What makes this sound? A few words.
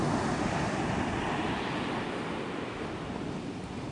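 ocean waves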